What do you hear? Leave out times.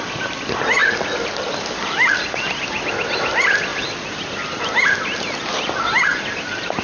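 Birds calling.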